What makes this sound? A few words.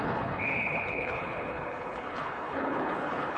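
whistle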